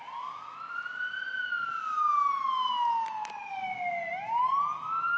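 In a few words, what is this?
fire engine siren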